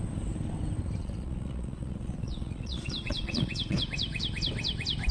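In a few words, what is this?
bird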